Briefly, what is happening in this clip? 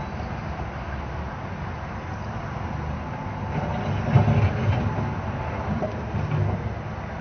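Wheeled excavator's diesel engine running steadily as its bucket works the broken-up asphalt road surface.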